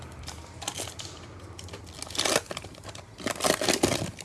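The cellophane wrapper of a Panini Prizm baseball card cello pack being torn open and crinkled by gloved hands, in several crackly bursts that grow loudest in the second half.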